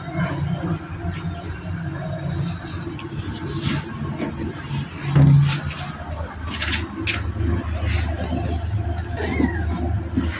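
Insects chirring steadily at a high pitch, with a single sharp knock a little past halfway through and a few faint clicks.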